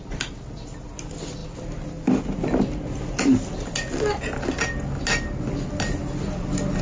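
Metal spoon clinking against a glass bowl, with close-up chewing of wild olives in between. The clicks are scattered, and the sharpest one comes about two seconds in.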